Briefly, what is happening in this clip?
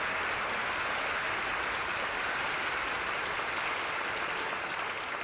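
Audience applauding.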